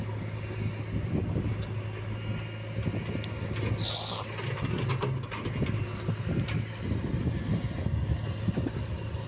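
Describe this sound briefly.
Diesel engines of a JCB 3DX backhoe loader and a Mahindra tractor running with a steady low drone.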